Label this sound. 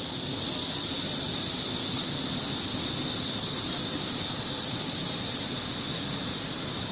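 insects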